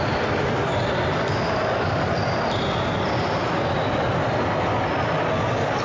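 Basketball bounced on a hardwood gym floor during a free-throw routine, over a steady loud din of background noise.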